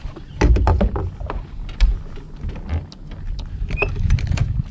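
Knocks and thumps on a fiberglass bass boat as a hooked bass is reeled to the side and lifted aboard. There is a cluster of sharp hits about half a second in, a loud single knock about two seconds in, and another near the end.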